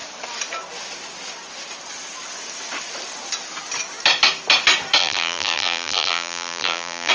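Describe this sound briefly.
Food sizzling on a steel griddle.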